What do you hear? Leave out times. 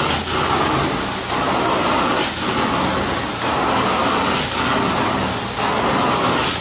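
Carpet-cleaning extraction wand drawing water back in strokes.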